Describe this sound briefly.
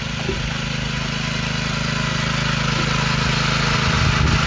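Small engine of a crawler-tracked walk-behind cultivator running steadily under load as it works the soil between cabbage rows.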